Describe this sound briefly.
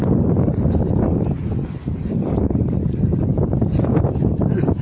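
Wind buffeting the phone's microphone: a loud, low rumbling that rises and falls in gusts.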